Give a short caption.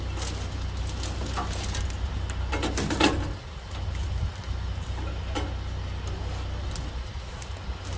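Dry vines crackling and snapping as they are torn by hand off an old tractor.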